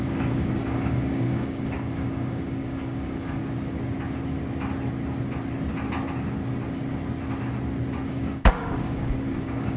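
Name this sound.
birds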